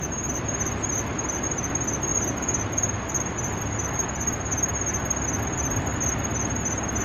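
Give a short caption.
Crickets chirping in a steady, rapid, high-pitched pulse over a faint, soft ambient wash.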